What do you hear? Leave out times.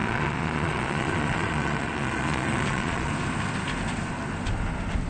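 Diesel tipper truck engine running steadily at low speed as the truck backs up slowly.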